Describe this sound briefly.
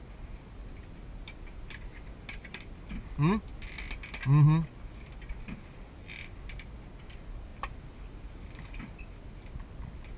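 Small gear handled by hand, giving scattered light clicks and rattles. Two short rising tones.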